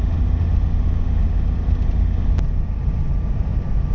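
Steady low road rumble of a car driving at highway speed, the engine and tyre noise heard from inside the cabin. There is one short click about two and a half seconds in.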